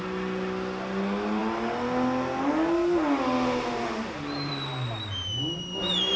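BMW E30 325i's straight-six engine held at high revs through a burnout, the rear tyres spinning; the revs wander up and down, dip sharply about five and a half seconds in and climb straight back. A high tyre squeal joins over the last two seconds.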